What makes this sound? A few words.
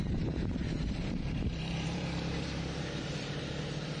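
vehicle engine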